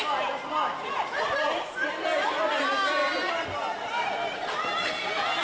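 Voices on and around a football pitch, players and onlookers calling out and chattering, heard from a distance through the pitchside microphone.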